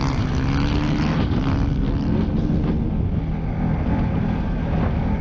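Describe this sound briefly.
CFMOTO CFORCE 625S ATV engine running steadily under throttle at riding speed, with heavy wind rushing over the helmet microphone.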